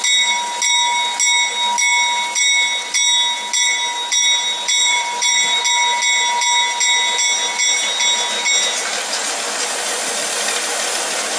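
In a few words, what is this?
locomotive bell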